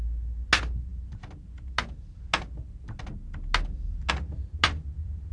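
Keystrokes on a computer keyboard: separate clicks at an uneven pace, the loudest about half a second to a second apart, over a low steady hum.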